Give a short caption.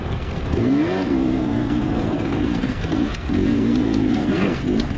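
Dirt bike engine being ridden hard.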